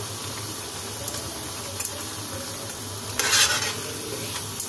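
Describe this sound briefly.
A round slice of bread deep-frying in hot ghee, sizzling steadily.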